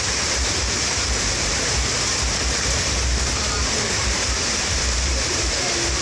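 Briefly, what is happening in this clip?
Heavy rain falling steadily: a dense, even hiss, with an irregular low rumble underneath.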